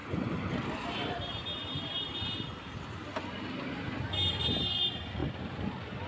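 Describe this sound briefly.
Busy street traffic: engines and tyre noise from passing cars and auto-rickshaws.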